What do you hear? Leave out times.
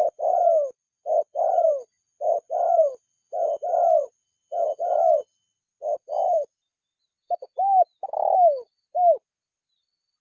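Spotted dove (tekukur) cooing, played as a hunter's lure call.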